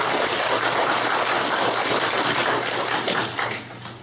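A roomful of people applauding, the clapping fading away near the end.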